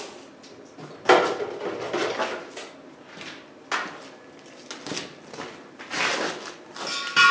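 Clunks, knocks and rustles of gear being shifted and handled while an extension cord is fetched from a cluttered floor, with a sharp knock about a second in and a clatter with a brief ringing tone near the end.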